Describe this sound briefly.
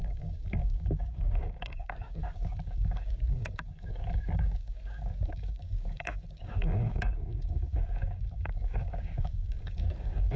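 Muffled underwater sound picked up by a camera in a waterproof housing: a low rumble of moving water with frequent sharp clicks and knocks from the gear being handled.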